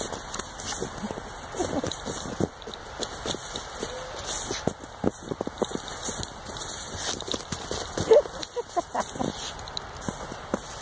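A dog nosing and pawing at a ball in snow: many short crunches and crackles of snow, with a few brief vocal sounds from the dog, the loudest about eight and a half seconds in.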